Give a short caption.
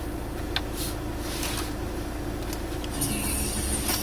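Steady low hum of a Volkswagen car's engine idling, heard inside the cabin.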